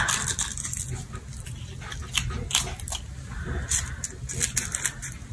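Small squares of paper being scrunched up between the fingers, giving faint, scattered crinkles.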